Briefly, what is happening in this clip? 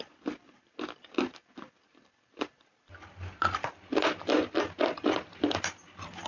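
Close-miked crunching of hard baked clay and stone pieces being bitten and chewed: short bursts of quick, sharp crunches with pauses between.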